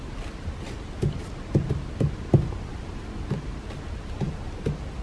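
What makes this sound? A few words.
cat toy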